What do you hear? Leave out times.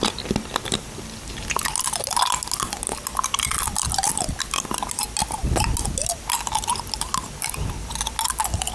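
Mouth sounds close to an earphone's inline microphone.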